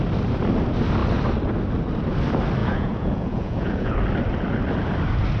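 Heavy wind buffeting the microphone, a loud, steady rush with a deep rumble, as on the move outdoors.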